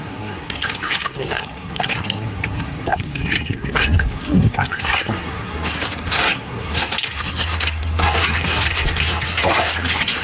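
Water sloshing, splashing and trickling as hands swish and lift skewered prawns in a pot of water, rinsing them in irregular strokes.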